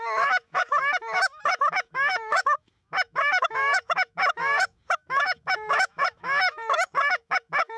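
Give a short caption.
Hand-blown goose calls working a circling flock.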